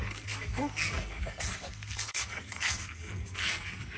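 Footsteps on a sandy dirt road, about two or three a second, with a short rising cry about a second in.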